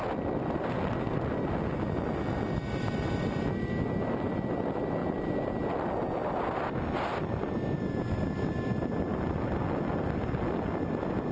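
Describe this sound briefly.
Wind rushing over the onboard camera's microphone of an EPP-FPV foam model plane in flight, with the thin whine of its electric motor and propeller underneath, shifting in pitch a few times as the throttle changes.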